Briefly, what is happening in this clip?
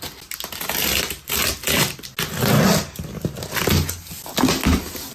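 A utility knife slitting packing tape on a cardboard box.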